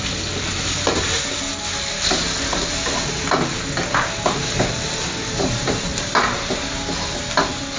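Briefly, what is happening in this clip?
Food sizzling as it is fried in a metal pan and stirred.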